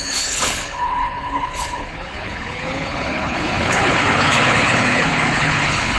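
Distant garbage truck (a Peterbilt 520 with McNeilus Zero Radius side-loader body) pulling away, its engine rising in pitch and getting louder as it accelerates. A brief high squeal sounds about half a second in.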